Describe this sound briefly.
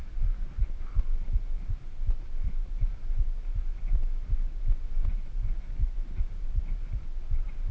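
Low, irregular rumbling of wind buffeting and ride vibration on the microphone of a camera carried on a mountain bike rolling along a paved road.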